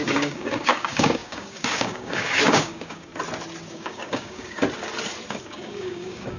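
Irregular rustling, scraping and light knocks from a dog in a plastic cone collar shifting about in a plastic pet carrier, the cone brushing the carrier walls and bedding. The loudest rustle comes about halfway through.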